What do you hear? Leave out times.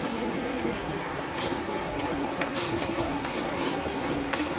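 Aerosol spray paint can being shaken.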